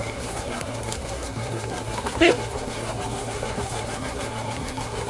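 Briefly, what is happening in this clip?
Home embroidery machine stitching out a fringe design, its needle running at a fast, steady pace under a low hum.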